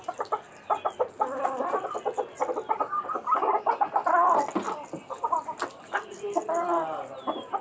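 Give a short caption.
A flock of Australorp and desi chickens clucking while they feed.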